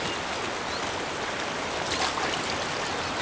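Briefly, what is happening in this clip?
Small waterfall pouring into a foaming pool: a steady rush of falling water.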